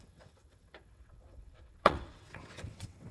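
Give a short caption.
Plastic insert in the lower front bumper of a Ram 1500 knocking and clattering as its top tabs are pushed down and it is pushed out through the front.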